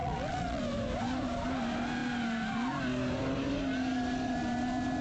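A drift car slides with its engine held at high revs and its rear tyres skidding, over a wavering whine that rises and falls.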